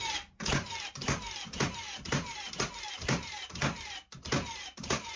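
Cordless Milwaukee M18 Fuel framing nailer firing 21-degree plastic-collated nails into stacked lumber, about ten sharp shots at roughly two a second, each followed by a short falling whine. The nailer is cycling rapidly with its converted 21-degree magazine.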